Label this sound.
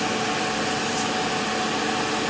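hum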